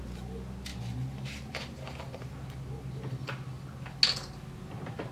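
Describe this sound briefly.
Glass laboratory bottles with plastic screw caps and a small plastic sample tube being handled on a bench.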